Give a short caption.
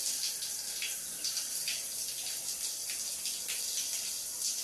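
Shower running, a steady hiss of water spraying onto a wet tiled floor, with many small sharp splashes and drips on top.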